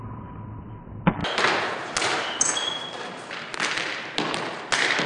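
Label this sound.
volleyball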